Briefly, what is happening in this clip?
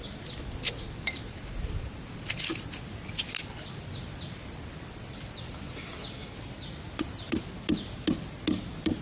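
A machete striking a wooden stick set in a hole in sandy ground.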